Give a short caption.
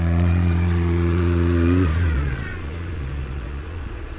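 Off-road competition vehicle's engine running and revving hard, its pitch climbing and dropping repeatedly.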